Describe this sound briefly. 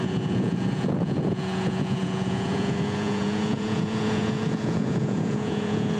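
A vehicle's engine running steadily while driving, over wind and road noise.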